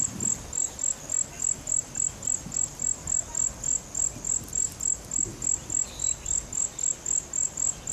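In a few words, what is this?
insect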